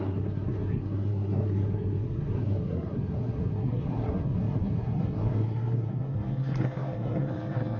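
Ford Focus RS's turbocharged four-cylinder engine idling steadily, its note rising slightly about six and a half seconds in.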